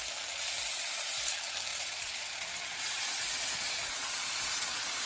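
Diced red potatoes sizzling steadily in olive oil in a frying pan.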